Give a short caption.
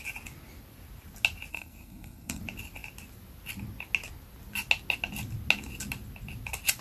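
Irregular small clicks and taps of needle-nose pliers gripping and working the gear and shaft of a cheap plastic spinning reel during disassembly.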